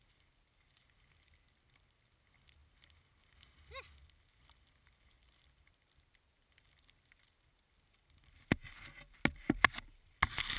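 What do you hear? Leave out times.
Skis sliding and scraping through snow, with wind rushing over the microphone. The first stretch is fairly quiet.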